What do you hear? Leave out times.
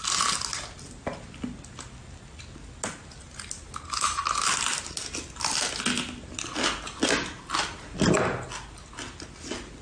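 A person biting and chewing crunchy fried food close to the microphone, with sharp crackling crunches coming in irregular clusters.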